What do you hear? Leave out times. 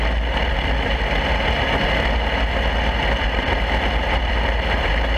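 Mini wedge dirt race car's small single-cylinder engine running steadily at speed, heard from a camera mounted on the car, over a constant deep rumble.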